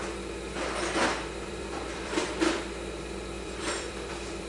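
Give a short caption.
Occasional metal clinks and taps of hand tools and parts being handled.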